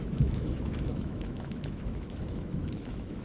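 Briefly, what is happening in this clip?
Heavy rain falling in a steady hiss.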